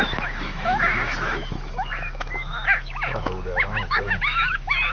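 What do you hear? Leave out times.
Coyote pup whines and yips.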